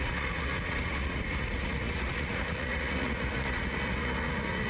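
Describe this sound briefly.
Twin-cylinder racing motorcycle engine at race pace, heard from the bike's own onboard camera with heavy wind rush.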